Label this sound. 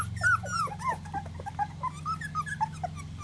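puppy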